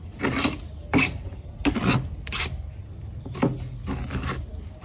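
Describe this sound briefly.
Hand tile work: irregular scraping and short knocks of tools against tile and mortar, at uneven intervals, over a faint steady low hum.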